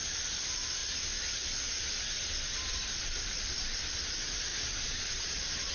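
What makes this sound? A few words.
plastic mulch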